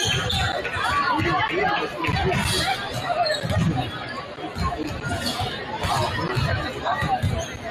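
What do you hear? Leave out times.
Several basketballs bouncing on a hardwood gym floor, a stream of irregular low thuds, over continuous crowd chatter echoing in a large gymnasium.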